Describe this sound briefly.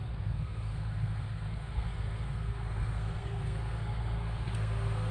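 Kubota M7060 tractor's four-cylinder diesel engine running steadily under load, growing louder as the tractor approaches.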